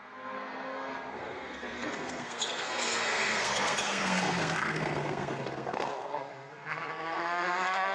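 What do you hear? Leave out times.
Citroën C3 WRC rally car's 1.6-litre turbocharged four-cylinder engine driven hard along the stage. Its pitch climbs and drops again and again as it changes gear, and a few sharp cracks come through early on.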